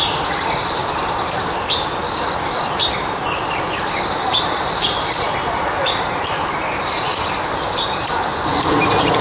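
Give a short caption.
Dusky warbler calling a hard, clicking 'tack' again and again at irregular intervals, with softer high chirps between.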